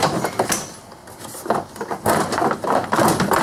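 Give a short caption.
Radiator shroud and electric cooling fan being worked up and out of a pickup's engine bay: irregular knocking, scraping and rattling.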